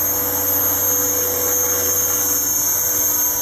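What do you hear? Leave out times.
Razor 400 electric RC helicopter in flight: its brushless motor and spinning rotors give a steady, drill-like whine.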